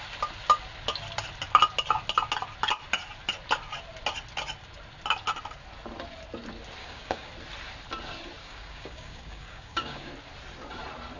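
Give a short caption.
Ground chili-and-shallot spice paste frying in hot oil in a wok, sizzling while a metal spatula stirs it, scraping and clinking against the pan.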